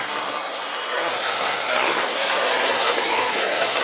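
Align T-Rex 600 radio-controlled helicopter flying overhead: the rotor blades whoosh and the drivetrain gives a high whine, the sound swelling a little about two seconds in.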